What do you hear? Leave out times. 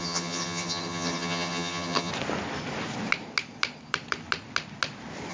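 Sharp wood-on-wood knocks as the wedge is tapped home into a carved wooden pot hook against a log.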